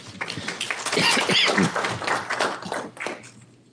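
Brief human vocal sounds without clear words, loudest about a second in and gone by near the end.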